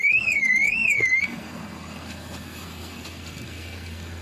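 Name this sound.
car alarm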